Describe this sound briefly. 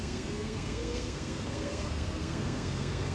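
Cabin noise inside a 2020 Gillig BRT 40-foot transit bus under way: steady engine and road noise.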